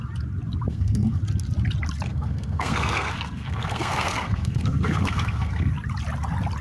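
Shallow water sloshing and splashing as someone wades through it, in bouts of a second or so from about two and a half seconds in, over a low steady rumble.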